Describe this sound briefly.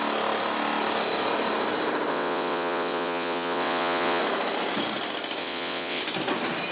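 Hydraulic breaker hammer on a mini excavator pounding and breaking up a concrete floor, a rapid continuous hammering whose sound changes abruptly several times.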